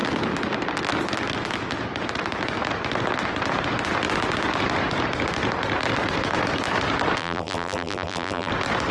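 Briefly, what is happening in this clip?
Aerial fireworks display: dense, continuous shell bursts and crackling, with many sharp bangs one after another.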